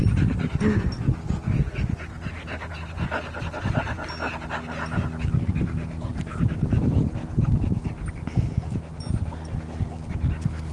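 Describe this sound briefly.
A boxer panting in quick, repeated breaths, out of breath from play.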